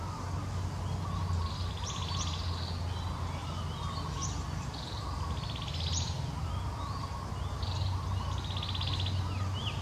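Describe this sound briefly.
Many birds chirping and calling without a break, over a steady low hum.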